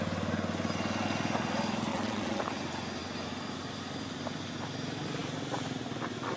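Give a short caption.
A small engine running steadily at idle: a low, even hum with a fast pulse.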